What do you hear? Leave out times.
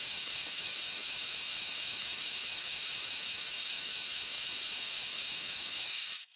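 Milling machine running with an end mill cutting the cast eccentric cap, facing off the casting's nub and gate: a steady hiss with a high steady whine.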